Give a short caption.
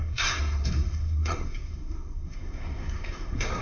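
Scattered light metallic clicks and taps from hands fitting and setting the cutter on a Mira Centronic valve seat cutting machine.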